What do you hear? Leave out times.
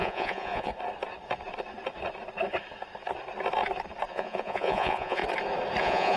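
Bicycle riding down a rough dirt track, heard from a helmet-mounted camera: a steady rushing of wind and tyres, with sharp knocks and rattles over bumps.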